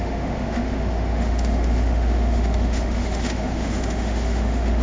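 A steady low hum runs throughout, with a few faint, scattered rustles of a fabric pop-up cat tunnel as a cat pushes its head into it.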